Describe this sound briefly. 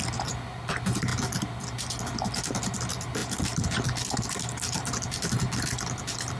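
Typing on a computer keyboard: a long run of faint key clicks.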